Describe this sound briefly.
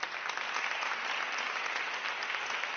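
An audience applauding.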